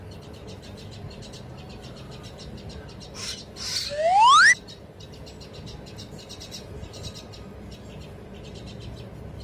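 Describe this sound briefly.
Young hill myna chick begging while being hand-fed.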